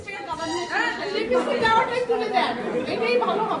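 Several women talking at once: overlapping conversational chatter in a room.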